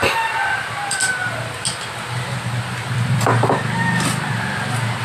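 A metal hacksaw set down on a wooden stool with a sharp clack, then scattered small clicks and knocks from handling a plastic pipe coupling, with a quick cluster of clicks a little past halfway.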